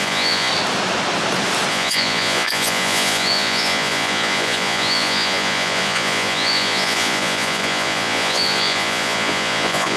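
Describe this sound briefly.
An awl tapped with a hammer to punch holes through leather lying on a log.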